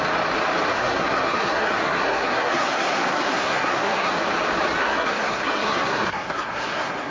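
Steady running noise of idling emergency vehicles. About six seconds in it drops to a quieter background, and a short click comes near the end.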